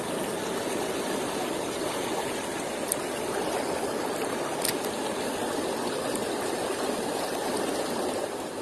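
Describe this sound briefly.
Shallow river running over rocks: a steady rush of flowing water, with a couple of faint clicks.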